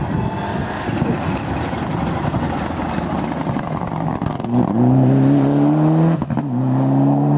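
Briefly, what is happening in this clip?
Race car engine revving hard, its pitch climbing and dropping repeatedly as it goes through the gears.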